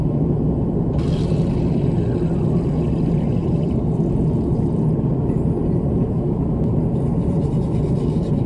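Steady, loud rumble of an airliner in flight heard inside the lavatory: continuous engine and airflow noise, strongest in the low range.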